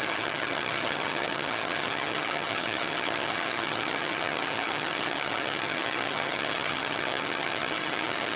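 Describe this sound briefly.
An engine idling steadily, an even, unchanging drone.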